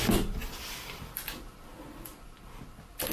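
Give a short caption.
Cardboard packaging being handled on a table: irregular knocks, scrapes and rustles as the box is shifted and its lid closed.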